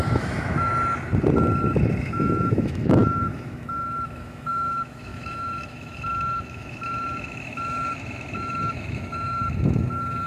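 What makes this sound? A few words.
reversing alarm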